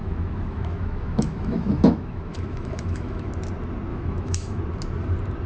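Scattered light clicks and clinks, like small items being picked up and set down on a sale table, over a steady low rumble.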